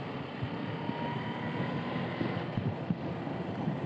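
Wind and road noise from riding an electric scooter being towed at about 25 to 35 km/h, a steady rush with a faint high whine over it, growing slightly louder as the speed rises.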